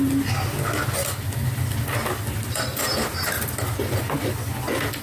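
Metal kitchen utensils clinking and tapping against a metal wok, about eight irregular clicks, over a steady low hum.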